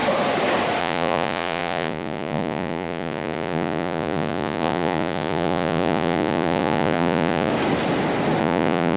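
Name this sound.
train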